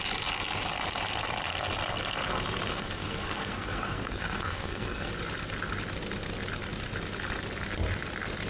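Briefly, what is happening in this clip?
Hot water poured from a plastic measuring jug into a stainless steel bowl.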